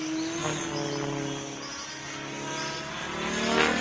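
Align T-Rex 550 radio-controlled helicopter flying overhead: its motor and rotor whine as a stack of tones that shifts in pitch, then rises and grows louder near the end.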